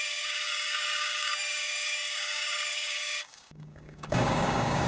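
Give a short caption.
Drill press boring through stacked 3/8-inch mild-steel plates, first with a twist bit and later with a step bit.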